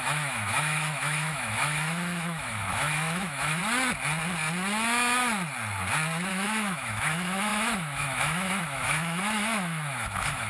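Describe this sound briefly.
The two-stroke engine of an HPI Baja 5B gas RC buggy, heard close from the car itself.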